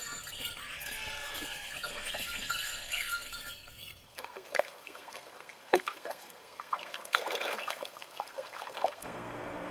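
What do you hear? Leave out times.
Open-air rural ambience over flooded paddy fields, with scattered bird calls and short sharp chirps.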